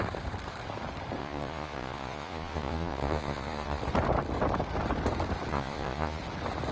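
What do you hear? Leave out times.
Wind buffeting the microphone in irregular gusts over a steady rushing noise.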